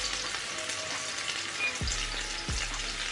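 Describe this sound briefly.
Sliced red onion and garlic sizzling in oil in a nonstick frying pan, stirred with a wooden spoon that scrapes and knocks against the pan now and then.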